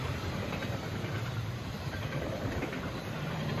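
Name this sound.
freight train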